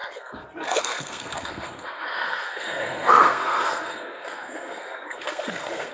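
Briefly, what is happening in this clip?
Shallow sea water sloshing and splashing around someone wading over rocks.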